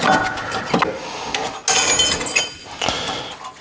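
Light metallic clicks and clinks of thin brake pad retaining clips being worked off a disc brake caliper bracket, with a brighter ringing clink about two seconds in.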